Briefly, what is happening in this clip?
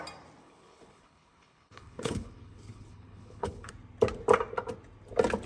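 Onion pieces and carrot chunks tipped from a bowl and set by hand into a stainless steel slow cooker insert: irregular light clicks and taps of vegetables and bowl against the metal.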